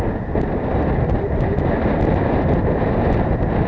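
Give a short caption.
Steady wind rumble buffeting the microphone of a camera on a road bike riding at speed in a group, with faint scattered clicks.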